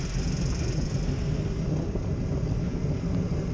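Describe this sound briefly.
Road traffic on a busy city street heard from a moving bicycle: a steady low rumble of engines and tyres.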